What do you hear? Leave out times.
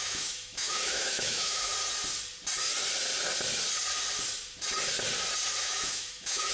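Hypertherm Powermax plasma cutter torch cutting 4 mm steel pipe.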